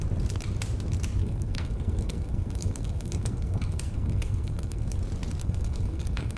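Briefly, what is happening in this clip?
Fire crackling, with frequent sharp pops scattered over a steady low rumble.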